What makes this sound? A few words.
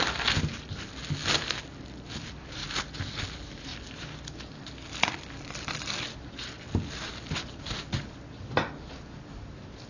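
plastic wrap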